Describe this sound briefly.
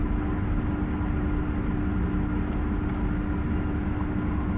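Steady background hum and noise with a constant low tone, and a few faint clicks.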